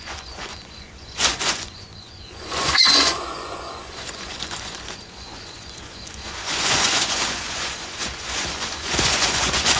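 Common hamsters scrabbling and rustling on the sandy floor of their burrow, faint and in short spells, with one brief, louder, sharper sound about three seconds in.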